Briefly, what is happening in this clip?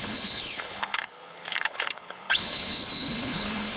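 A small handheld power tool runs with a steady high whine: a few short bursts.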